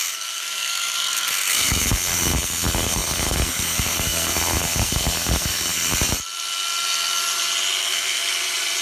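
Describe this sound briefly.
Haimerdinger LB168 brushless cordless angle grinder cutting through a steel pipe piece: a steady motor whine under the hiss of the disc grinding metal.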